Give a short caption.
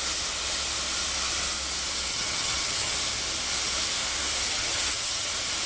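Loud, steady hiss of steam escaping from NSWGR 59 class steam locomotive 5917 as it stands with the train.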